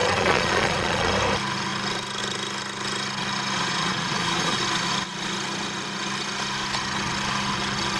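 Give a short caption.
Small metal lathe running with a steady motor hum while the tool, fed by hand at the carriage and cross-slide wheels, takes a shallow cut on a sector arm mounted to the faceplate.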